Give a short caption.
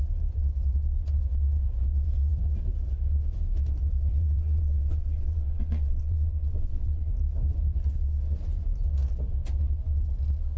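Steady low rumble of a moving passenger train heard inside an open-plan sleeper car, with a few faint clicks now and then.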